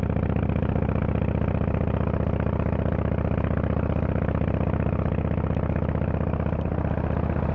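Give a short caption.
Harley-Davidson Fat Boy S's Screamin' Eagle Twin Cam 110 V-twin running through a Kesstech valved exhaust at a steady engine speed.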